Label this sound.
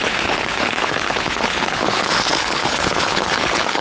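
frying food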